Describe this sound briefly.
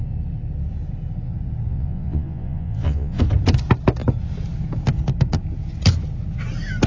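A car's steady low rumble inside the cabin.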